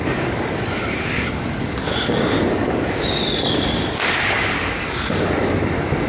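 Distant fireworks: a few scattered bangs over a steady low rumble, the sharpest about four seconds in, with a brief high whistle just before it.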